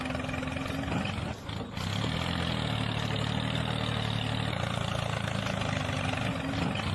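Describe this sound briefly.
Tractor engine running steadily at a low idle-like chug.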